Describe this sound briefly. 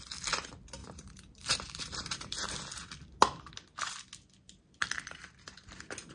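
Foil wrappers of Kinder Surprise chocolate eggs being torn open and crinkled by hand, in bursts of crackling separated by short pauses.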